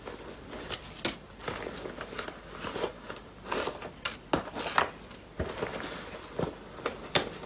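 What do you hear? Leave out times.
Sheets and cards of paper being handled and laid down on a pile: soft rustling and sliding, with many short crisp taps and crinkles at irregular intervals.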